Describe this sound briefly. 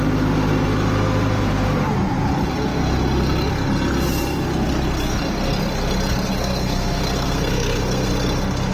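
MacLean bolter's diesel engine running as the machine trams underground.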